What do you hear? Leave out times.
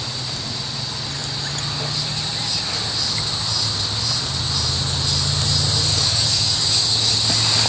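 Steady high-pitched buzzing of a summer insect chorus in the woods.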